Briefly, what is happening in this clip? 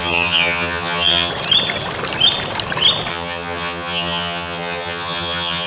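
Mountain waterfall falling from a height and splashing into its pool, a steady rushing of water. Over it, birds call in several short bursts of quick repeated chirps and trills.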